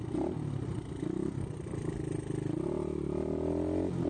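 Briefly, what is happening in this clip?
Small single-cylinder dirt bike engine running under way.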